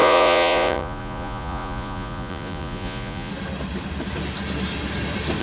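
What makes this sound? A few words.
freight train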